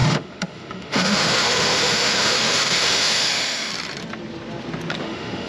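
Cordless power tool on a socket extension blips briefly, then runs steadily for about two and a half seconds and winds down as it backs out an ignition-coil Torx bolt.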